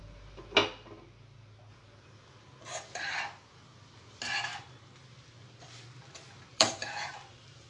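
A metal spoon stirring puffed rice in a nonstick pan: a few short scraping, rustling strokes, with two sharp knocks of the spoon against the pan, about half a second in and again near the end.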